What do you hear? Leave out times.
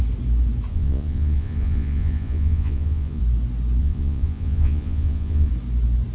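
Steady low background rumble and hum.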